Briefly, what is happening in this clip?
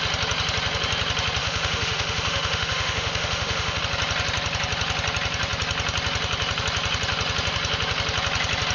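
Kubota two-wheel hand tractor's single-cylinder diesel engine running steadily with a fast, even beat, working under load as its cage wheels pull a plow through wet paddy mud.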